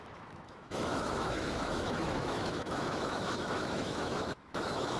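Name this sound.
propane torch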